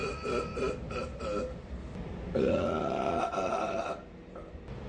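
A man burping loudly and deliberately: the tail of one burp at the start, then a long, loud, drawn-out burp in the middle, with another beginning at the very end. The steady whine and rumble of the subway car run underneath.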